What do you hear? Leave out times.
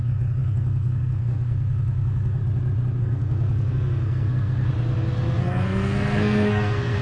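Snowmobile engine running steadily under a rider.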